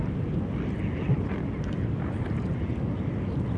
birds on the frozen sea, Tallinn
small water holes open on the frozen sea attracting birds of every kind
Tallinn, Estonia, 9 March, 11:00